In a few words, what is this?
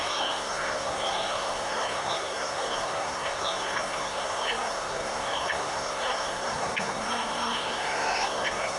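insects and birds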